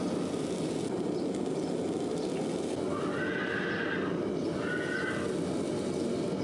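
A horse neighs twice, a longer call about two and a half seconds in and a shorter one about a second later, over a loud, steady low noise.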